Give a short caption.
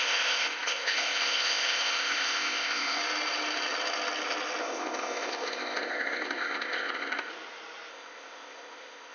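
Carbide cutter scraping out the inside of a spinning bowl of dry, punky wood on a wood lathe.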